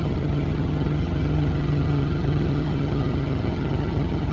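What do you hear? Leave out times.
Harley-Davidson Fat Boy Lo's V-twin engine running under way.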